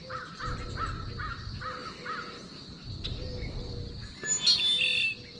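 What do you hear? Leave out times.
Birds calling in several short bursts.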